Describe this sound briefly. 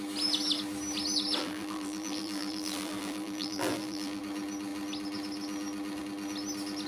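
A few baby chicks peeping almost nonstop: rapid high chirps that each fall in pitch, over a steady low hum.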